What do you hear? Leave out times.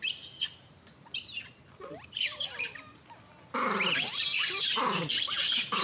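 A troop of long-tailed macaques screaming.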